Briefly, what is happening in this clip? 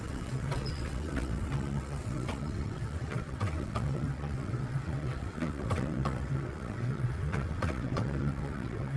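The passenger coaches of a 15-inch-gauge miniature railway train rolling past, a steady low rumble with frequent sharp clicks from the wheels on the track.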